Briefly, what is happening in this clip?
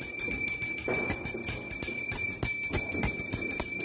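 Puja hand bell rung rapidly and continuously.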